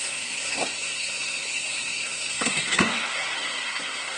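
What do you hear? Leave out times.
Raw pork and chicken sizzling in the hot stainless-steel inner pot of an electric multi-cooker, the hiss starting suddenly as the meat goes in. A wooden spatula knocks and scrapes against the pot now and then as the meat is stirred.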